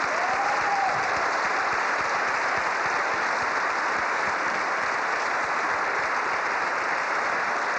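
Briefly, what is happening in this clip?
Audience applauding at a steady level.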